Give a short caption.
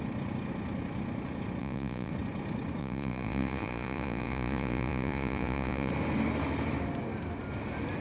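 Inside the cabin of a 2003 MCI D4500 coach bus: its Detroit Diesel Series 60 inline-six diesel runs steadily under way with road noise.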